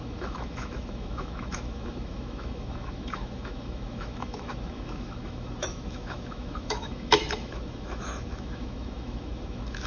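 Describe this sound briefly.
Close-up chewing and crunching of cucumber salad with noodles, over a steady low rumble.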